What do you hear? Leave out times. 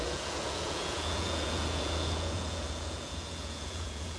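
Jeep Wrangler JL engine running steadily under way.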